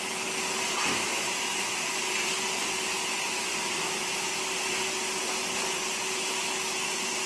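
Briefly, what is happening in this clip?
Pet grooming blow dryer running steadily: a rush of air with a constant hum, with a few brief knocks.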